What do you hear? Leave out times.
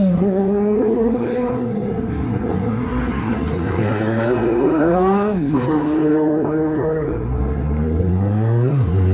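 A pack of sport motorcycles accelerating hard past, one after another. Their engines rev up in rising sweeps that drop back at each upshift, several bikes overlapping.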